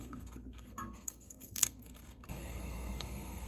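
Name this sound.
frying pan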